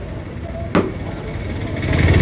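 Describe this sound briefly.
Heavy curved knife chopping down through a fish onto a wooden table, cutting it into steaks: six sharp chops at uneven intervals.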